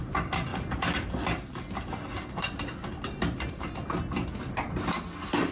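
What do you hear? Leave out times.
Metal push bar of an Adams Rite MLR exit device being set back onto its scissor mechanism and housing: irregular clicks and light knocks as the bar is seated.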